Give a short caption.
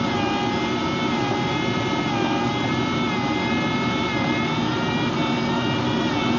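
Steady rush of airflow over the Schleicher ASW-15b sailplane's canopy in flight, heard inside the cockpit, with a continuous whistling tone that wavers slowly in pitch.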